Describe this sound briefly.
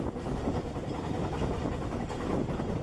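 Narrow-gauge passenger carriage running steadily along the track: continuous rumble and rattle of the wheels on the rails, heard from an open carriage window.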